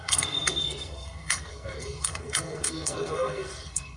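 Irregular sharp clicks and taps, about half a dozen, from a disassembled Xiaomi Redmi 6A being handled and worked apart; the loudest click comes about one and a half seconds in. A steady low hum lies underneath.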